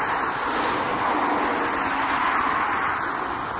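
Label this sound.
airplane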